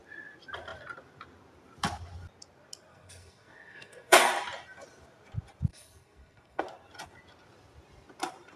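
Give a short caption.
Screwdriver working the terminal screws of a four-pole main breaker in a metal distribution board, along with handling of the breaker: scattered small clicks and taps.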